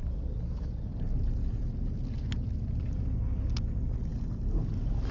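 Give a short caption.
Fishing boat's engine running with a steady low rumble, a few light ticks over it.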